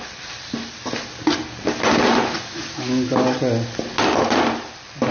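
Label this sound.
stirring pot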